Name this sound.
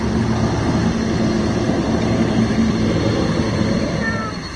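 cat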